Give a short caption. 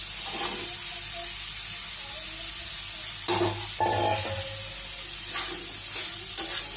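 Cut vegetables (potato, brinjal, gourd) sizzling in hot oil and spice paste in a metal karahi, with a spatula scraping and knocking against the pan as they are stirred.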